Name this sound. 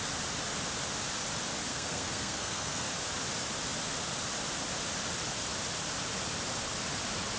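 hiss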